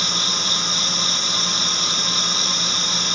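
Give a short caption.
Steady hiss with a constant low hum and high-pitched tones, unchanging throughout.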